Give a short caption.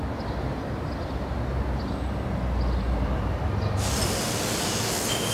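A faint low outdoor rumble swells in.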